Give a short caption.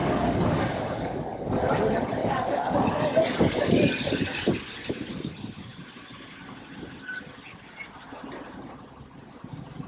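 City bus pulling up at the stop.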